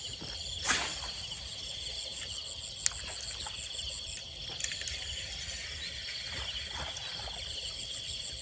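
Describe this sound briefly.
Insects chirping steadily over a low rumble, with a few brief knocks.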